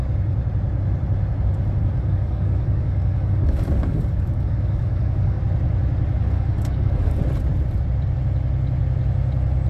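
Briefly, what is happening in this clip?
Volvo VNL780 semi-truck's diesel engine running steadily at highway cruise, a deep even drone with road noise as heard from the cab. A few brief clicks or knocks sound now and then over it.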